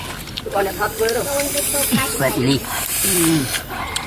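Men's voices talking in low tones, mixed with a man hissing air out through pursed lips and the clicks and smacks of eating.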